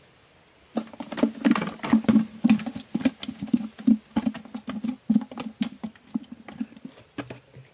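A freshly caught silver barb (mè vinh) flapping hard, slapping and knocking in fast, irregular beats for several seconds. It starts about half a second in.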